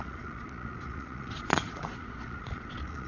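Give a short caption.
Glossy pages of a photo book being turned by hand.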